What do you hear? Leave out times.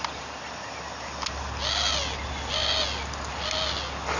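An animal calling.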